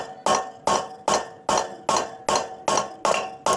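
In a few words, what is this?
hammer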